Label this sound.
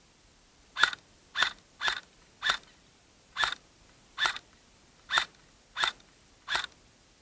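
airsoft gun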